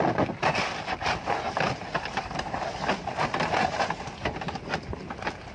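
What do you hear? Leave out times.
A run of irregular clicks and knocks with rustling, scattered unevenly.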